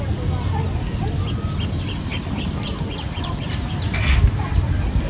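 A bird calling in a fast run of short, high, falling chirps over a steady low rumble, with two brief rustles or knocks near the end.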